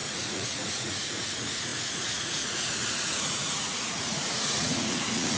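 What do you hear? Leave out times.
A Kränzle K7 pressure washer's jet rinsing snow foam off a car's wheel, arch and lower panels: a steady hiss of high-pressure water hitting paint and alloy.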